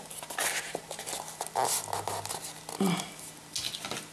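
Cardboard and paper being handled, giving a few soft, brief rustles and light taps spread out in time.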